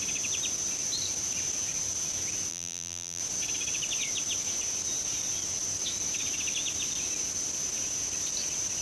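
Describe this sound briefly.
Steady high-pitched insect chorus, cricket- or cicada-like, with scattered short bird chirps and twitters over it.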